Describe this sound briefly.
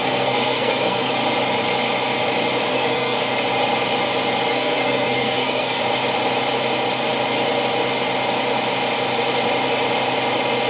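A steady mechanical drone with several constant hum tones and no change in level.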